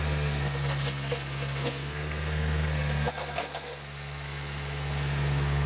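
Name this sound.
excavator engine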